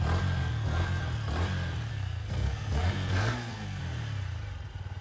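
Yamaha XSR 125's single-cylinder four-stroke engine on its stock exhaust, revved in quick repeated throttle blips, about two a second, then dropping back to a steady idle about three and a half seconds in.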